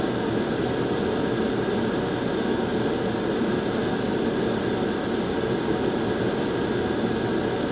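Hot air rework station blowing a steady, even hiss onto a GPU memory chip while its solder balls are heated to reflow.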